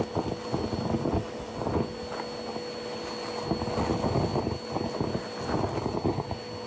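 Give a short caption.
Bissell OnePass upright vacuum cleaner running with a steady whine as it sucks at a pile of deflated balloons and styrofoam pieces on carpet.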